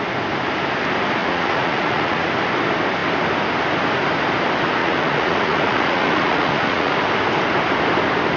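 Steady roar of a large waterfall on the Yellowstone River, swelling slightly through the middle.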